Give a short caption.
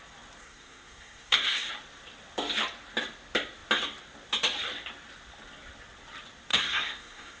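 A spatula scraping and knocking against a wok as battered pork belly pieces are stirred in hot oil.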